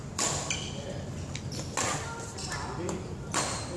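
Badminton rackets striking a shuttlecock in a rally: sharp hits about one and a half seconds apart, each ringing briefly in the large hall.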